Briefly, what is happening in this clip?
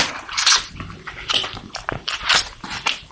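Tarot cards being slid out of a fanned deck and laid down on the table.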